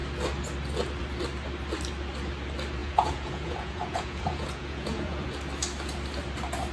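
Soft eating sounds: chewing and lip smacks with scattered small clicks of fingers and food, a little louder once about three seconds in, over a steady low hum.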